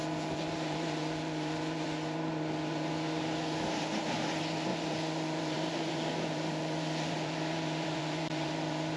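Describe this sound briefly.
Karcher K5 electric pressure washer running: a steady motor hum under the hiss of the water spray.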